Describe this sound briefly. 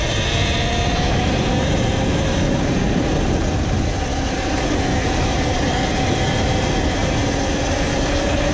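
Talaria Sting R electric dirt bike under way.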